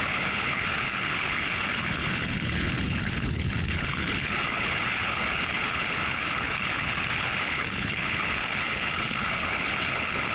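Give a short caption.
Steady cabin hum inside an F/A-18 Hornet's cockpit, with one steady tone.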